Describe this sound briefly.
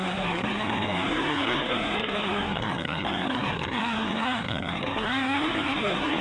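A dirt modified race car's V8 engine at racing load, heard from on board and very loud. Its pitch drops and climbs again and again as the throttle is lifted for the turns and reopened onto the straights.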